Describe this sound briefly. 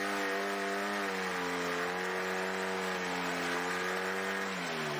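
Side-by-side UTV engine running hard at high revs under load on a hill climb. Its pitch dips and recovers a few times.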